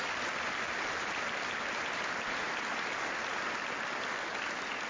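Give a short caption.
Audience applauding.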